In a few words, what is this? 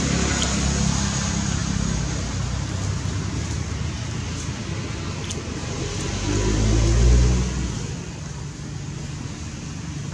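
vehicle engine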